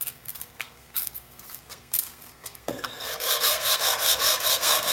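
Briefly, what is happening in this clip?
Cast-iron block plane rubbed briskly back and forth on its side across wet/dry abrasive paper, a fast even rasping of metal on grit, dressing and flattening the plane's sides.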